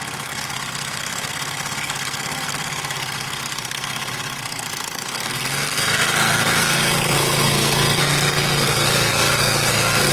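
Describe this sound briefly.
Mamod SP5 twin-cylinder model steam engine running steadily under steam, heated by a ceramic butane burner.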